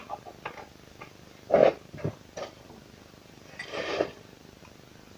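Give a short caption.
Irregular small clicks and knocks of hand work close to the microphone, coming in clusters.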